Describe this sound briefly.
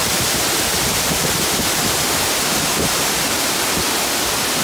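Steady rush of water cascading down a rocky mountain stream and waterfalls.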